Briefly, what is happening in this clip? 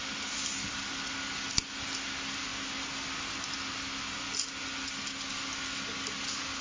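Steel parts of a punching machine's tool set clinking and knocking as they are handled and pried with a thin metal tool, scattered sharp clicks over a steady machine hum.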